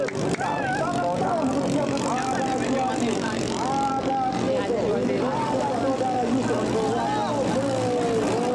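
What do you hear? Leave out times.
Small engines of 6–7 horsepower racing ketinting longtail boats running at speed, a steady drone, with a man's voice over it.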